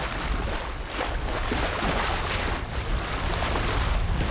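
Water rushing and splashing along the hull of a sailing yacht under way, with wind buffeting the microphone as a low rumble. The noise is steady, with a few brief louder surges.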